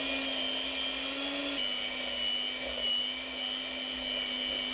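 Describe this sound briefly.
Electric hand mixer creaming butter in a glass bowl. A few clicks come first.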